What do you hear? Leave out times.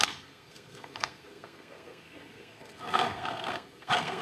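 3D-printed plastic planetary gear train of an Allison 1000 transmission model, hand-cranked in reverse.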